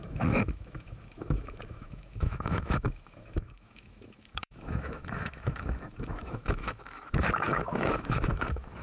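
Underwater water noise and bubbling from a spearfisher swimming up toward the surface, in irregular surges with sharp knocks. It is loudest near the end, as bubbles and surface chop wash over the microphone.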